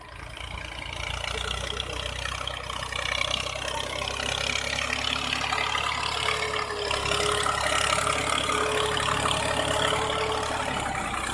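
Massey Ferguson 240 tractor's three-cylinder diesel engine running steadily under load as it drags a rear blade through loose soil. It grows louder as it comes close.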